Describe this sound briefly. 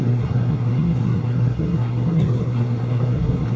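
Close-up biting and chewing of a coated corn on the cob, with sharp mouth clicks here and there over a steady low hum.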